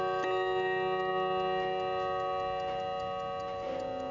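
Kieninger triple-chime mantel clock movement striking once on its chime rods about half a second in, the metallic tone ringing on and slowly dying away, a slow stroke of the kind the hour count uses. The movement's escapement ticks steadily beneath it.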